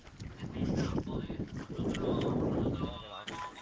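Wind rumbling on the microphone over water sloshing against a small boat's hull, with raised voices near the end.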